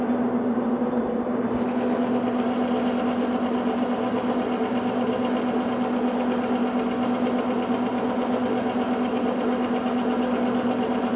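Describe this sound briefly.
18-inch Monarch lathe running under power, a steady machine hum with a held pitched tone, while the tool takes a skim cut along the outside diameter of the workpiece in the three-jaw chuck.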